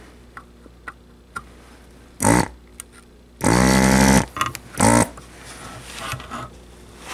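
Hakko desoldering gun's vacuum pump switching on in three short bursts, the longest nearly a second, sucking molten solder off the pins of a circuit board, with a few light ticks before them.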